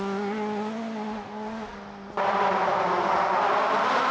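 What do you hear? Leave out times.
Ford Escort Mk1 and Mk2 rally cars driven flat out on a gravel stage, engines revving high and dropping back again and again through gear changes and corners. The sound comes as several separate car passes with abrupt changes between them.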